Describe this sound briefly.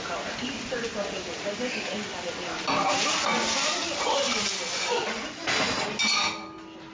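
Scrambled eggs sizzling in a nonstick frying pan while a slotted spatula stirs and scrapes them, with a few knocks of the spatula against the pan.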